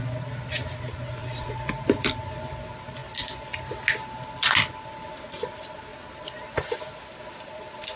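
Scattered light clicks and taps of small hard objects being handled on a workbench, irregular and loudest around the middle, over a faint steady electrical whine. A low hum fades out about three seconds in.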